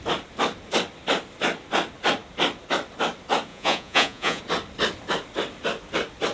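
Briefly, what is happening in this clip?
Steam locomotive working hard as it pulls its train away from a stand.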